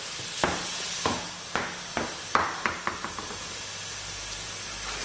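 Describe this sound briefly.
Tire being mounted on a wheel on a tire-changing machine.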